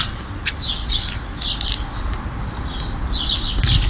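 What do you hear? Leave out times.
Small birds chirping repeatedly in short high calls.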